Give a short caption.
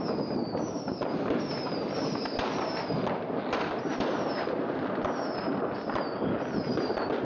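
New Year's Eve fireworks and firecrackers going off all around: a continuous crackle with frequent sharp bangs.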